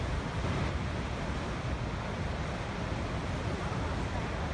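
Niagara Falls: a loud, steady rush of water falling and crashing at the foot of the falls.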